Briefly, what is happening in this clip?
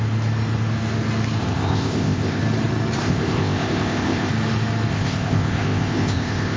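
Diesel engines of a road paver and the dump truck feeding it running steadily, a constant low hum with no change in speed.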